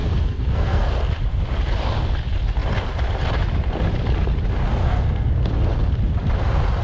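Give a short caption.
Heavy wind rumble on the microphone from fast movement down a snowy track.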